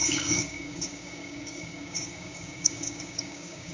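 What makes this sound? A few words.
object handling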